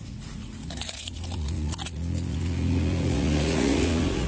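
A motor vehicle's engine running with a steady hum that grows louder from about a second in, then holds. A few clinks of a metal spoon on a china plate near the start.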